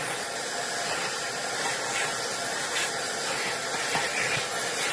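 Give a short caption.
Vacuum cleaner running steadily, its brush nozzle sucking dust out of a quartz heater's metal reflector.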